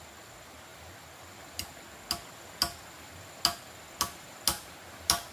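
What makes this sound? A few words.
chopping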